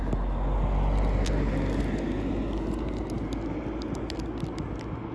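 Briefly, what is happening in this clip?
A vehicle passing.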